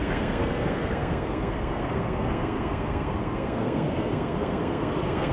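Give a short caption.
Steady ocean surf washing on the shore, with wind rumbling on the microphone.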